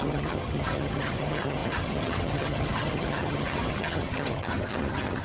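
Plastic bulkhead fitting screwed in by hand: a run of short rubbing, scraping twists, about three a second.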